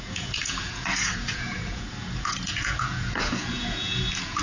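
A steel spoon stirring thin dosa batter in a stainless steel bowl: scattered clinks and scrapes of metal against the bowl's side, with wet stirring in the batter.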